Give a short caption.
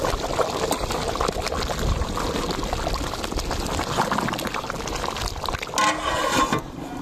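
Rice in tomato chicken stock boiling hard in a large pot, a steady bubbling.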